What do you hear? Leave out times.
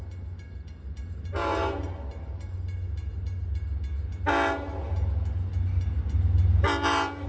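A Long Island Rail Road diesel train sounds a series of short horn blasts over a low engine rumble as it approaches a grade crossing.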